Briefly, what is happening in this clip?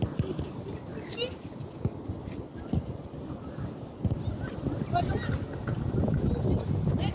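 Children's high-pitched shouts and calls across a football pitch, short and scattered, with a couple of sharp knocks in between.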